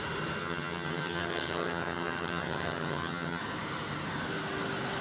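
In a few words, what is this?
vacuum cleaner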